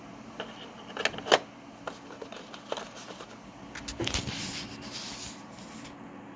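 Miniature figures and a tray insert being handled: a few small clicks and knocks as a figure is set back into its slot, the loudest about a second in, then a short rustling scrape.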